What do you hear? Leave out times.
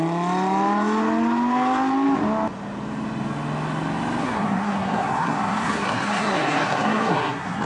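Lamborghini Huracán EVO Spyder's V10 accelerating away, its pitch climbing through a gear.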